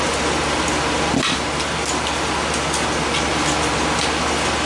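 Circuit boards and small parts of a disassembled video camera being handled: a few faint ticks and one sharp knock about one and a half seconds in, over a steady low hum.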